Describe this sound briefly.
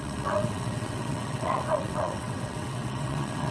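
Steady noise of water boiling in a pot on a gas stove.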